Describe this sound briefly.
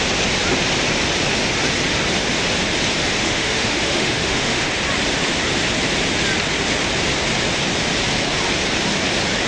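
Mountain stream rushing over rocks in a small waterfall: a steady, loud hiss of white water.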